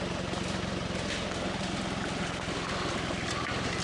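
Off-road SUV's engine running steadily at low revs as it crawls through a rutted gully, with a short sharp knock about four seconds in.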